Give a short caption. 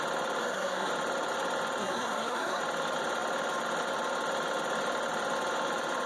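Film projector running: a steady mechanical whirr with a constant pitched hum.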